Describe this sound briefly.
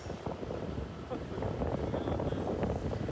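Road traffic: vehicles passing with a steady low rumble and gusty surges, changing abruptly a few times.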